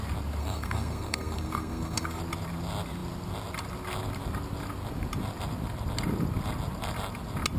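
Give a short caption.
Bicycle riding over a rough path, heard through a handlebar-mounted camera: a steady rumble of tyres and wind on the microphone, with frequent clicks and rattles as the bike jolts over bumps.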